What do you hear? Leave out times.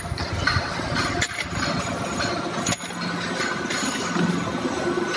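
Horizontal-spindle duplex surface grinding machine running with a steady hum, its coolant flowing, while metal workpieces clink sharply and irregularly as they move through it and along the discharge chute.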